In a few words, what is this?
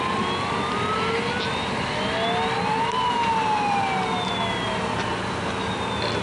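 siren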